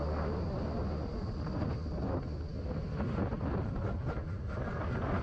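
Wind rushing over the microphone, mixed with a scooter's engine and tyre noise, while riding at about 45 km/h; a steady, even rumble throughout.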